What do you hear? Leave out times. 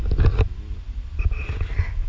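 Wind rumbling on the camera microphone.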